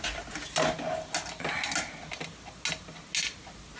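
A handful of short, sharp clicks and light knocks from a plastic ruler and a power-supply cable being moved and laid along a wooden desktop while the cable is measured.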